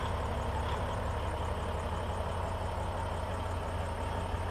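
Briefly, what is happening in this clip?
Diesel engine of a Volvo semi tractor idling steadily with a low rumble.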